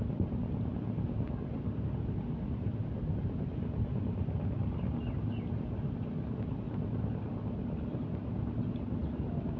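Steady low rumble of a large riverboat's engines, a deep drone with a faint hum in it.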